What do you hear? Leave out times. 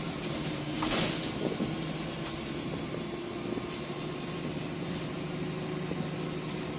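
MAN 18.240 single-deck bus heard from inside the saloon while under way: its six-cylinder diesel engine pulls with a pitch that rises slowly and steps up higher later on, over road noise and body rattles.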